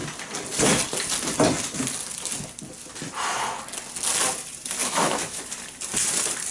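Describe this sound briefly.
Plastic stretch wrap film being pulled off a hand roll and wound around a cardboard box, with irregular crackling and rustling as the film unspools and drags over the cardboard.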